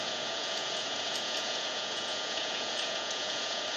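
Steady background noise, a continuous hiss with a faint hum, runs without a break. Over it come a sharp click just after the start and a few faint ticks, from metal knitting needles being worked.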